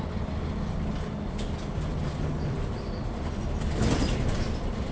Hampton Rd, South Fremantle WA, Australia - Bus To Fremantle
Taking a bus to Fremantle. The bus model was a Mercedes-Benz O405NH. Recorded on a Zoom h2n, MS mode.